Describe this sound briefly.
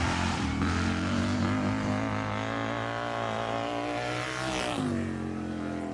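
Racing lawn mower's small engine revving hard and easing off over and over as it laps the track.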